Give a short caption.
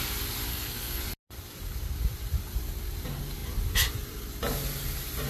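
Beef smash-burger patties sizzling on a hot flat-top griddle, a steady loud hiss. After a brief break the sizzle is quieter.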